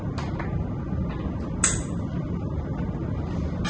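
Light clicks and one sharp metallic clink from hands working a Sky-Watcher EQ6-R Pro telescope mount, with a short clatter of cable and plug handling near the end, over a faint steady hum.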